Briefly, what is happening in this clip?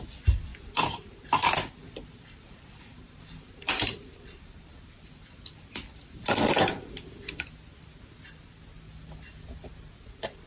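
Felt-tip pen scratching on paper as it is run round inside a plastic spirograph gear, in long stretches, with a few sharp clicks and taps between them.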